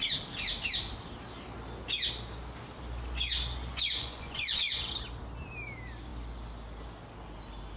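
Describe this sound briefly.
Small birds chirping in quick bursts of high twitters.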